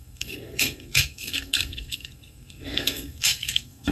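Plastic parts of a Studio Series Ratchet action figure being handled and pushed together as its pegs are worked into their slots: soft rubbing and a few sharp clicks, two just around a second in and another about three and a half seconds in.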